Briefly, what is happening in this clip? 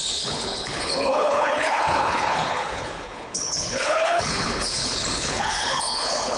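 Live basketball game sound in a gym: a ball bouncing on the hardwood floor, mixed with players' shouts and calls, echoing in the large hall.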